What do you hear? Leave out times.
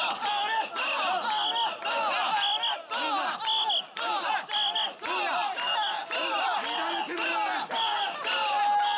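Crowd of mikoshi bearers shouting a rhythmic carrying chant in unison while shouldering a portable shrine, many voices overlapping in a steady repeating beat.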